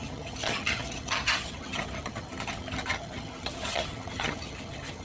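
A cardboard knife box handled in the hands: a few light taps and scrapes as it is turned and gripped, the sharpest about three and a half seconds in, over a steady low hum.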